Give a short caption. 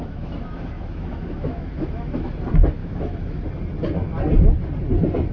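Passenger train carriage rumbling and rattling steadily as the train runs along the track.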